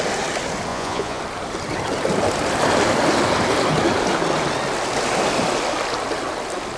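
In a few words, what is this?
waves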